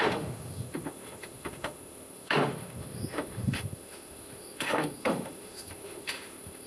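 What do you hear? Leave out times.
Hammers driving nails into wooden floor planks. The knocks come irregularly.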